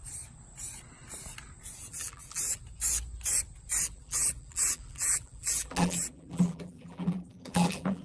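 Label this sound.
spray can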